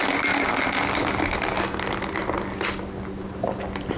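Ice clinking in a glass cup as an iced latte is stirred with a straw: a quick run of small clicks that thins out after about two seconds.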